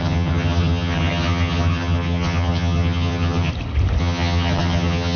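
Delaware River water washing and lapping at the shore, a steady wash with a constant low rumble underneath.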